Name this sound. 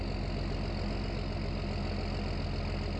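tractor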